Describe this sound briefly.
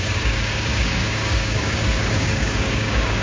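Steady hum of a gas-engine inflator fan running, blowing cold air into a hot air balloon envelope during inflation.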